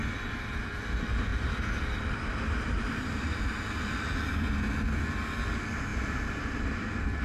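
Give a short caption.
Vintage motorcycle running at a steady road speed, with wind buffeting the microphone.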